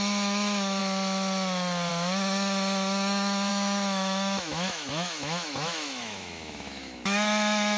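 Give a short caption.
Echo CS-620P two-stroke chainsaw running at full throttle while cutting wood, its engine note holding steady under load.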